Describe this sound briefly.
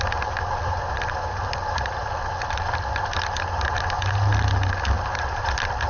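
Rotax 582 two-stroke engine of a Chinook ultralight running at low power while the aircraft taxis.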